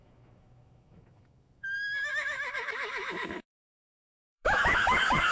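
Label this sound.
voice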